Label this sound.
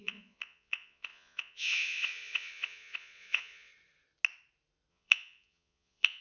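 clapsticks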